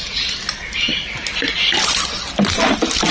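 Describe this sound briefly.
A hand digging into a crab burrow in wet mud among roots: scattered squelches, small snaps and rustling of twigs and leaves.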